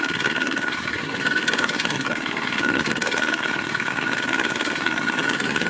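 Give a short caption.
Power tiller's single-cylinder diesel engine running hard and steadily as the rice-laden machine churns through deep mud.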